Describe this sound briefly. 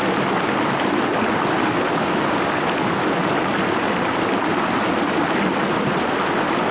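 Creek flowing: a steady, even rush of running water with no breaks.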